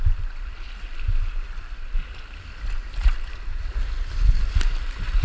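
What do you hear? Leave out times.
Whitewater rushing and slapping against an inflatable canoe running rapids, heard as an uneven low rumble full of thumps, with a hiss of churning water and a few sharp knocks.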